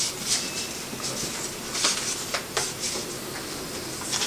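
Pen scratching on a book's paper page in short, irregular strokes as a handwritten inscription is written, over a faint steady low hum.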